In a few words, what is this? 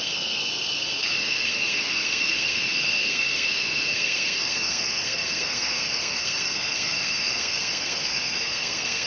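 jet engine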